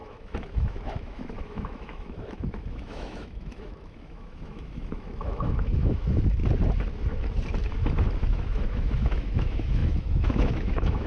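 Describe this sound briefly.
Mountain bike riding down a rough trail: tyres on dirt and rock and the bike rattling over the bumps, with wind buffeting the microphone.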